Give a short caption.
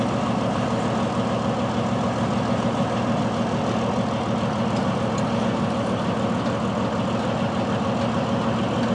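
Northwest 80D crane's engine running steadily under the operator's control.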